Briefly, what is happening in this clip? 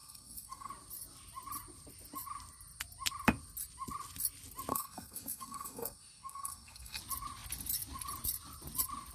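Stone roller worked over a flat grinding stone, crushing grated coconut, shallots and green chillies with scraping and irregular stony clicks and knocks.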